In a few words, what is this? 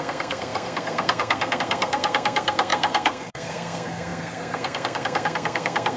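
engine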